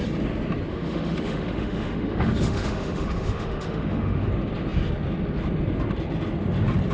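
Aerial ropeway machinery running: a steady low rumble with a few clicks.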